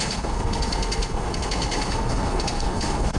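Felt-tip marker squeaking and scratching on a whiteboard as a word is written, in quick rapid strokes grouped into several short bursts.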